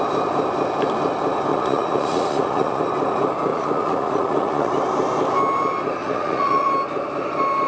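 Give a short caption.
Reversing beeper of a radio-controlled model truck or construction machine.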